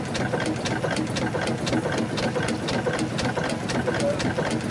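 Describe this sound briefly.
Burrell Gold Medal Tractor steam engine running steadily, its crosshead, connecting rod and valve gear clattering in a fast, even rhythm.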